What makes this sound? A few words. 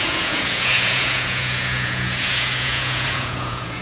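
hiss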